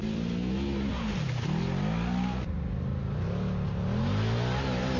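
Side-by-side UTV engines revving hard, the pitch rising and falling again and again, with an abrupt change about halfway through.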